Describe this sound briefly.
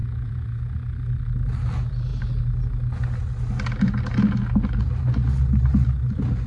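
Soft handling noises over a steady low hum: plastic bag rustling and light knocks as a wooden hideout box is moved about.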